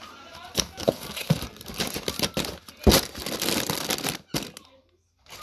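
Rustling and crinkling of packaging being handled, with scattered clicks and one sharp knock about two and a half seconds in; the sound drops out briefly near the end.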